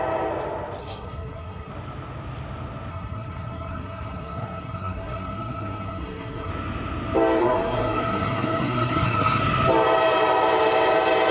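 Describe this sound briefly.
Locomotive air horn on an approaching train: a short toot.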